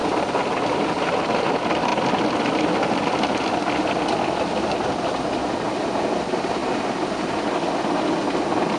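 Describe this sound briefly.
Automatic tunnel car wash heard from inside the car's cabin: a steady rush of spraying water and spinning cloth brushes rubbing over the car, with the wash machinery running.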